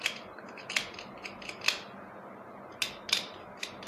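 A cutter blade scraping the metal terminal tabs of a new rechargeable battery, a handful of short, quiet scraping strokes at irregular intervals, cleaning a glue-like coating off the tabs.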